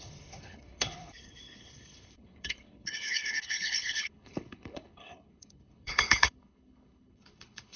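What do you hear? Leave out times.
Metal utensils clinking and scraping against mixing bowls as batter is stirred, in several short spells.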